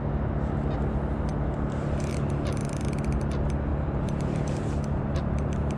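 Steady low rumble of road traffic, with scattered faint clicks from about two seconds in.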